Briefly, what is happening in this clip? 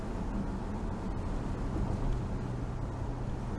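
1970 Chevrolet Monte Carlo's V8 engine running while the car is driven, heard from inside the cabin over steady road and wind noise.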